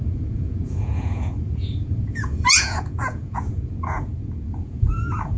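Newborn puppy whimpering and squeaking as she drifts off to sleep: scattered short squeaks, one loud rising squeal about two and a half seconds in, and a couple of short whines near the end.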